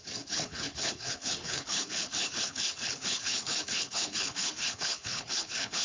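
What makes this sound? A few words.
handsaw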